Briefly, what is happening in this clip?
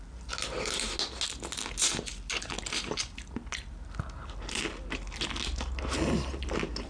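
Close-miked eating of raw carabinero shrimp.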